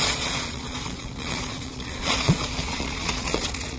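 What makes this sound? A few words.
cardboard box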